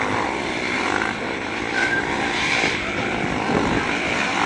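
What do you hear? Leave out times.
Motocross dirt bike engines revving hard as riders race past, their pitch rising and falling with the throttle through gear changes.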